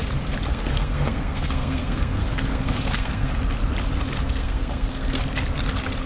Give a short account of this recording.
place revisited, ambience on a rather warm autumn Saturday around noon, cement factory at work, boats passing, waves. (SD702, DPA4060)